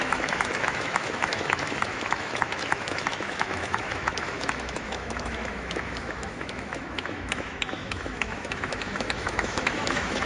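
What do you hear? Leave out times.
Audience applauding steadily.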